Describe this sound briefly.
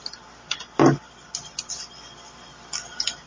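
Sparse clicks and knocks from a can of shaving foam and plastic containers being picked up and handled on a tabletop.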